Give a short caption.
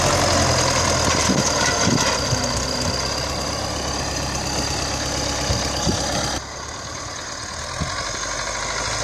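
MTZ-82 tractor's four-cylinder diesel running steadily as it pulls a spring-tine cultivator through tilled soil.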